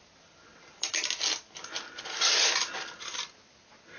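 Kitchen tongs clicking and scraping against an air fryer basket and its paper liners as burgers are lifted out. It comes in a few short clattery bursts, the longest about halfway through.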